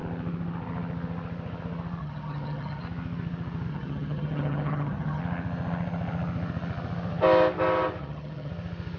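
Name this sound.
train horn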